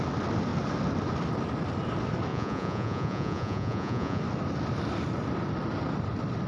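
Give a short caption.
Motorcycle under way at a steady cruising speed: wind rushing over the microphone and road noise, with the engine running underneath and a steady high whine.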